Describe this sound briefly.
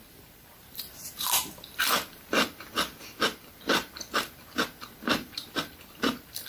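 Close-up chewing of a mouthful of chicken laab and rice: soft, irregular wet mouth clicks and crunches.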